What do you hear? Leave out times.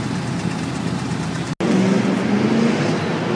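Railway station concourse ambience: a steady low rumble like idling engines carrying under the big roof.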